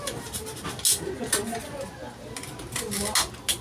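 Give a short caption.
Scissors snipping a few times.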